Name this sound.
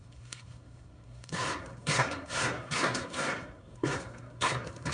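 scraping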